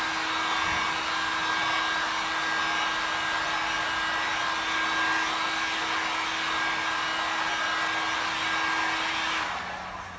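Handheld electric hot-air heat gun blowing steadily with a fan hum, force-drying freshly brushed touch-up clear coat. About nine and a half seconds in it is switched off and winds down, and a single click follows.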